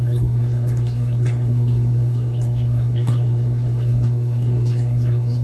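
A steady low hum with faint, scattered ticks over it.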